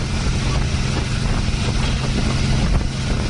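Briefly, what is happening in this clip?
Motorboat engine running steadily at speed while towing a parasail, heard from on board, with wind noise on the microphone.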